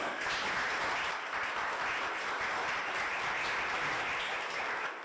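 Audience applauding, starting abruptly and dying away about four and a half seconds in.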